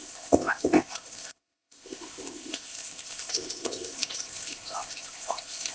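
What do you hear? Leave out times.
Onions, green chillies and spice paste frying in hot oil in a metal wok, with a wooden spatula scraping and knocking against the pan.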